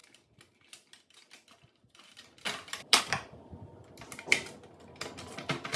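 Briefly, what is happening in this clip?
Plastic parts of a Roborock robot vacuum being handled and fitted back into its chassis: irregular clicks, taps and rattles.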